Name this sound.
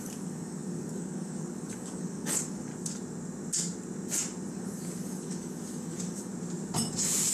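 water tap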